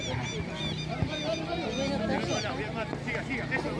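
Children's high-pitched shouts and calls during a youth football match, many short overlapping cries. Two sharp knocks of the ball being kicked sound about two seconds apart.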